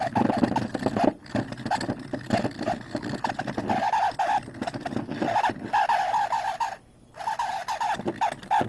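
Motor-driven rock-polishing tool running with a steady low hum, and a chattering, squealing grind that comes and goes in irregular bursts as the rock is worked against the spinning wheel.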